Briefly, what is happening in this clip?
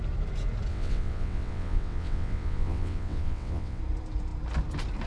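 A road vehicle driving: a steady low rumble of engine and road noise, as heard from inside the car.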